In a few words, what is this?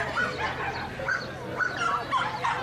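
dog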